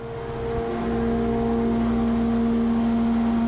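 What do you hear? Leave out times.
Bobcat skid steer engine running under load as it carries hay bales on a bale grapple.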